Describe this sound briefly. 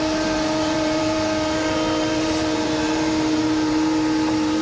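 A vertical panel saw running and cutting through a sheet of acrylic, a steady, hissy cutting noise.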